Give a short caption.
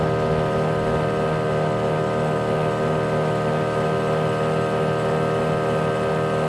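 Motorboat engine running at a steady speed while the boat is under way, its pitch unchanging throughout.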